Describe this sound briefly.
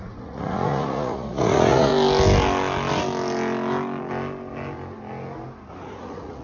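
A car spinning donuts.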